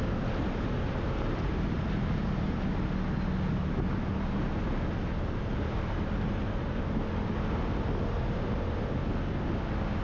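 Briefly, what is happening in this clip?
Motorcycle being ridden at a steady pace: its engine runs with an even hum under a loud, constant rush of wind and road noise.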